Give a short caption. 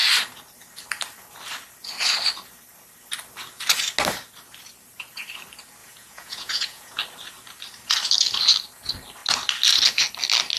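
Close-up rustling, crinkling and light tapping of thin printed card as small paper toy parts are handled and fitted together.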